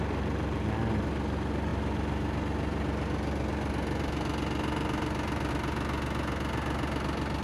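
Diesel engine of a Kubota Sunshine Grandel GL21 compact tractor running steadily while the tractor drives in reverse in fourth gear, low range.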